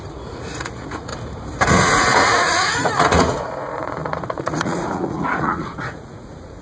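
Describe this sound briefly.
A glass storm door being unlatched and opened to let a dog out.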